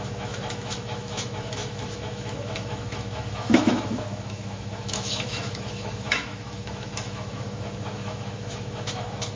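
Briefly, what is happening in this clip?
Pakoras sizzling in hot mustard oil in a metal kadhai while a wire-mesh skimmer clinks and scrapes against the pan, lifting them out.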